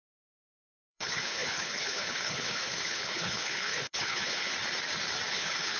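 About a second and a half of dead silence, then the steady rushing noise of a fast-flowing muddy flash flood, which cuts out for an instant about halfway through.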